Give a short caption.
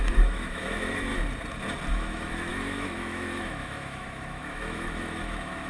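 ATV engine running under throttle on a dirt trail, its pitch rising and falling as it revs.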